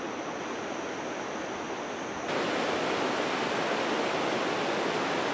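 Steady rush of running water. It turns abruptly louder and fuller about two seconds in, and a thin, steady high tone sounds over it before the change.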